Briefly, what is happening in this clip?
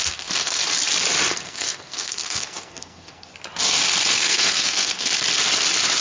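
A plastic bag and soft wrapping are crinkled and rustled by hand as a camera battery grip is unwrapped.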